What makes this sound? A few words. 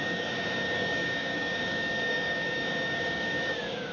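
vacuum cleaner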